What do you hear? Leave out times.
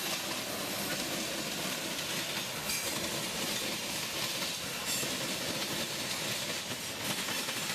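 Freight train of covered hopper cars rolling past close by, a steady rumble of the cars and wheels on the rails.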